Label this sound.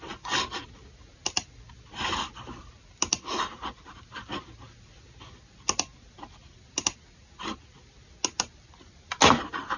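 computer mouse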